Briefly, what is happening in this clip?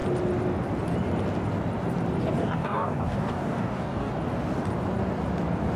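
Busy city street ambience: indistinct chatter of many passers-by over the steady noise of traffic.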